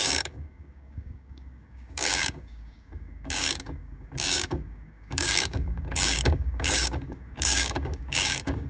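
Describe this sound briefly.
Ratchet wrench rasping in repeated back-and-forth strokes as it drives a spline bit to tighten the steering wheel bolt on the steering column. A few faint clicks come first.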